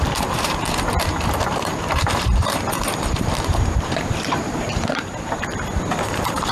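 Shiba Inu eating dry kibble from a metal bowl: irregular crunching and clicking as it chews, with a few dull knocks between about one and a half and three and a half seconds in.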